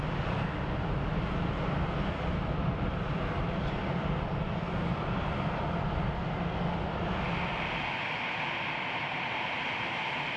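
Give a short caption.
Airbus A320's CFM56 jet engines at taxi idle. A low rumble is heard first.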